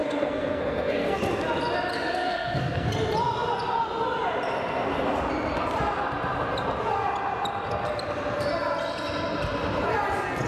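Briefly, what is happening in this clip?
Indoor handball game: players' voices shouting and calling over one another, with the ball bouncing and thudding on the court, all echoing in a large sports hall.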